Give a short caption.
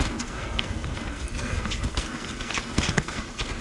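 Merida eOne-Sixty electric mountain bike riding down dirt singletrack: tyre noise over the trail with frequent rattles and knocks as the bike hits bumps, and wind rumbling on the microphone.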